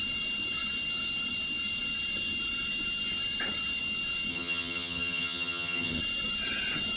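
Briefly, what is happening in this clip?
Steady hiss with a constant high-pitched tone running through it, broken by a few faint clicks.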